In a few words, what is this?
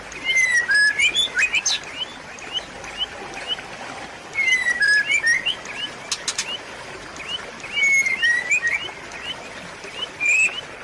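water and birds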